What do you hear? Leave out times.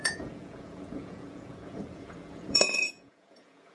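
Ceramic tea mug clinking: a couple of light knocks.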